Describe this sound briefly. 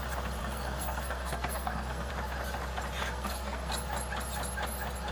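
Tracked excavator working: the engine drones steadily under clanking and rattling from the bucket and tracks.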